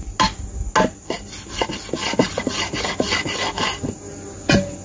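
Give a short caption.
Knife and cleaver chopping lamb shanks on a wooden cutting board: about a dozen sharp chops at irregular intervals, with softer cutting and scraping sounds between them. Insects keep up a steady high buzz behind the chopping.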